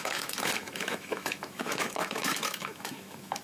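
Plastic doll packaging crinkling as it is handled and worked open, in a string of irregular crackles.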